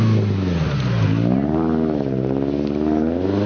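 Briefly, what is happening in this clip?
Off-road 4x4's engine running hard at high revs.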